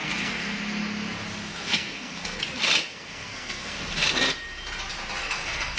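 Precious industrial shoe sewing machine running, its motor humming steadily as it stitches fabric. Two brief, louder noisy sounds come about two and a half and four seconds in.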